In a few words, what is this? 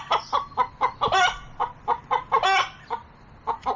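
chicken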